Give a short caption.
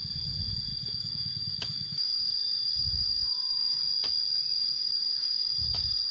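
Steady high-pitched insect chorus.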